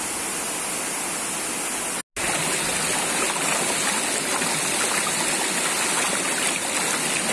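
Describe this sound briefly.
Steady rushing of a waterfall, an even roar of falling water.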